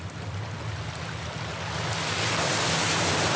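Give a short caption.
Ocean surf on a beach.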